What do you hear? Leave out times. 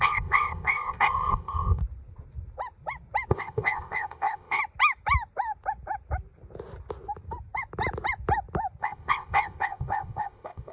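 A puppy crying.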